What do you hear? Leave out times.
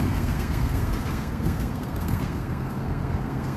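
Scania K280UB city bus with its DC09 five-cylinder diesel, heard from inside the passenger cabin while driving: the engine runs under the road and tyre noise.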